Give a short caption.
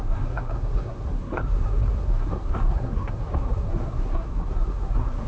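A vehicle driving over a rough dirt track, heard from inside the cabin. A steady low rumble runs throughout, with scattered small knocks and rattles from the bumpy surface.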